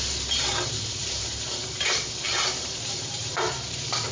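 A metal spatula stirs and scrapes boiled chickpeas around a metal kadhai while they sauté in hot spiced oil, the oil sizzling steadily underneath. The spatula scrapes or knocks against the pan about five times.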